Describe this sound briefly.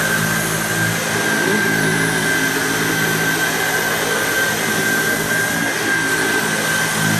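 SEBO electric powerhead on a central vacuum hose, running steadily as it is pushed over carpet, with a high steady whine.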